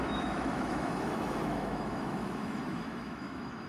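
Road traffic noise: a passing vehicle's steady rush slowly fading away, with a faint steady high-pitched tone over it.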